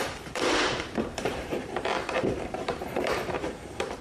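Plastic side-mirror cap being pressed onto a pickup's mirror housing: two sharp clicks in the first second as its clips snap into place, followed by lighter taps and rubbing of hands on the plastic, with a few more clicks near the end.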